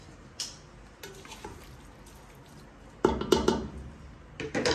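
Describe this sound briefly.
Stainless steel cooking pot being knocked and clanked several times, with short ringing after each hit.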